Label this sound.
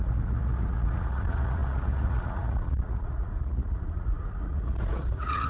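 car crash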